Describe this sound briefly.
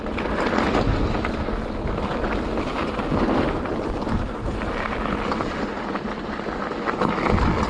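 Mountain bike riding fast down a gravel and rock trail: wind rushing over the microphone with tyres rolling on the dirt, and the bike knocking and rattling over bumps now and then.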